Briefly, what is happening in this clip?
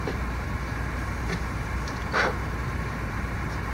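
A chip carving knife making thin cuts in a wooden board, heard faintly over a steady low room hum.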